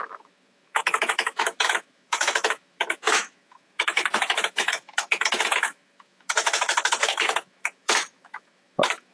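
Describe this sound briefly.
Typing on a computer keyboard: quick runs of keystrokes broken by short pauses, with a few single, sharper key presses in between.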